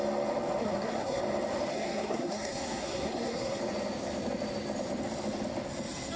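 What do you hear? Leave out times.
Train running along the rails.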